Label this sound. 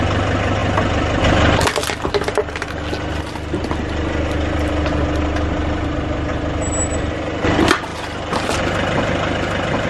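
car and plastic toys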